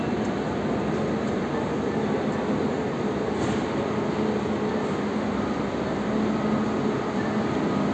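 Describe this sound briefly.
Steady ambient noise of a busy railway station: a continuous low hum and rumble under a faint murmur of people's voices, with no sudden events.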